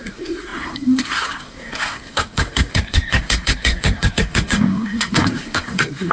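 A rapid run of about twenty sharp knocks, some eight a second, lasting about two and a half seconds, with a short voice-like call before it.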